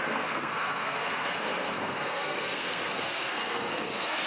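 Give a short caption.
Boeing 747-400F's four jet engines on final approach, passing low overhead.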